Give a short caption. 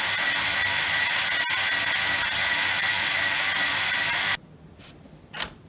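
LEGO Technic electric motor turning a plastic gear train, running with a steady whir.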